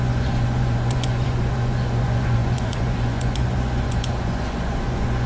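Computer mouse button clicks: about five pairs of quick, sharp clicks spread over a few seconds, over a steady low hum.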